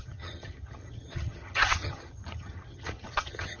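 Footsteps crunching on dry leaf litter and dirt, irregular short crackles with one louder step about two seconds in, over a low rumble.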